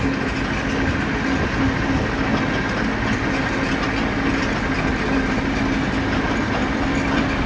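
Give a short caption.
Dump truck's diesel engine running steadily as its bed is raised and the load of dirt and rock slides off.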